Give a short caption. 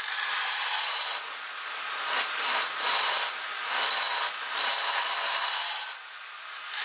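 Lathe tool cutting inside a spinning wooden vessel as it is hollowed out, a noisy scraping hiss of wood shavings being cut.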